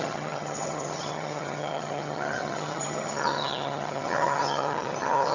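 Tropical forest birds calling: scattered thin, high chirps throughout, with a series of louder, lower calls in the last two seconds.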